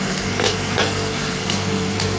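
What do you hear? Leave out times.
Close handling noise: a short flurry of scraping, rustling and quick clicks.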